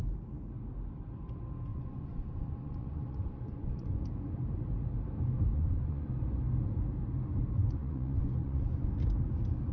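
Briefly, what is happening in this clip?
Honda CR-V driving on the road.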